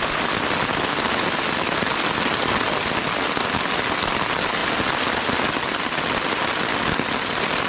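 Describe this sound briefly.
Heavy thunderstorm rain falling steadily, with gusting wind buffeting underneath.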